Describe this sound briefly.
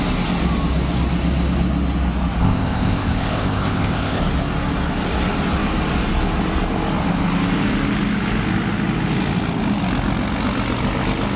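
Lifted diesel pickup trucks driving off slowly, heard from inside a following vehicle: a steady low engine rumble with a faint high whine over it.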